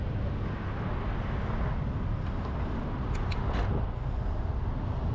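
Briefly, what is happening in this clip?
Steady rush of wind and road rumble from a bicycle riding along a city street.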